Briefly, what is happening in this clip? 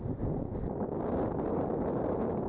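Strong storm wind blowing across the microphone: a loud, steady rush of low noise with surf breaking on the shore beneath it.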